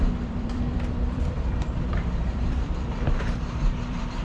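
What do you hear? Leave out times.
Steady low mechanical rumble with a constant hum, as from an unseen idling motor.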